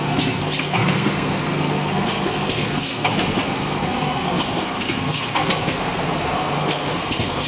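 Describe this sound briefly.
Paper-plastic blister packaging machine running.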